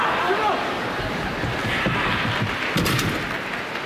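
A gymnast's bare feet thudding in quick succession down a vault runway, ending about three seconds in with a sharp bang as he hits the springboard and the vault table, over the murmur of an arena crowd.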